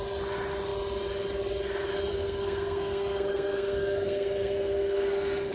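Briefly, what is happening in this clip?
Steady mechanical hum from a running machine, one even, unchanging tone with fainter higher tones above it.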